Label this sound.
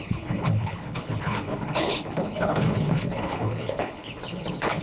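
chicks; wire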